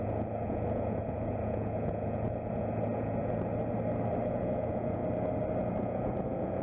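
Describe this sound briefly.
Motorcycle engine running at road speed over a steady rush of riding noise.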